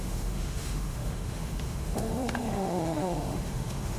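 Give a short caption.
Kittens eating meat.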